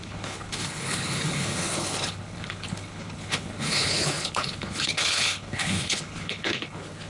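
Retractable craft knife drawn along a steel ruler to cut through foam board: several scraping strokes, then a few sharp clicks and taps as the ruler is shifted.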